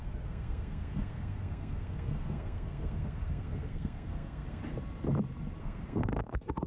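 Wind rumbling on a camera microphone with a steady low roar. About two-thirds of the way in, a run of loud, irregular crackling bursts starts.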